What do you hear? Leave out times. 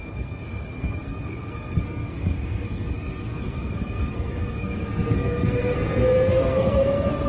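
Double-deck electric commuter train rolling slowly past, its wheels knocking over rail joints several times.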